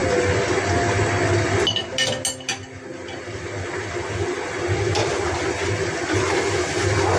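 Liquid bubbling in a stainless wok as fried tofu pieces are tipped in. There is a short run of sharp clicks and knocks about one and a half to two seconds in, then the bubbling builds again.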